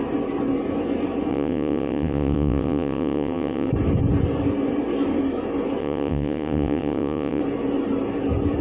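A steady low machine-like hum with a few faint low thumps, one about halfway through.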